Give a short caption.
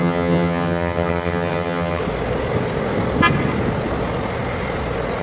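Steady low rumble of a boat engine with wind buffeting the microphone, swelling and easing.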